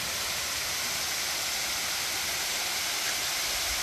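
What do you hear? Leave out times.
Small waterfall cascading down a rock face in thin strands at low flow: a steady hiss and rush of falling water.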